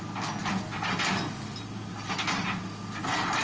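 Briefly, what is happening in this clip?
Diesel engine of a Hitachi tracked hydraulic excavator running steadily, with repeated short bursts of clatter over the first two-thirds as the machine moves into position and swings its boom.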